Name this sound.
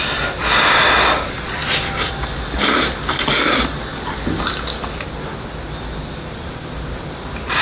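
slurping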